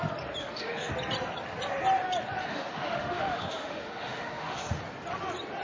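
Basketball arena during live play: a ball being dribbled on the hardwood court and short sneaker squeaks, over a steady crowd murmur.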